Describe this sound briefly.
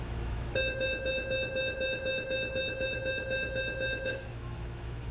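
Door-closing warning tone of a CPTM series 8500 train car.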